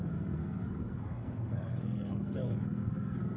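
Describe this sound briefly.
Dodge Charger's engine and road noise heard from inside the cabin at highway speed: a steady low drone.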